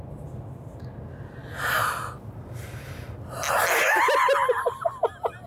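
Inside a moving Subaru Outback, a steady low road hum runs under a person's breathy exhale about two seconds in. About four seconds in comes a louder breathy vocal outburst that trails off in a string of short pitched pulses.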